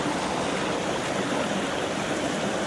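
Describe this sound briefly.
Stream water rushing over rocks.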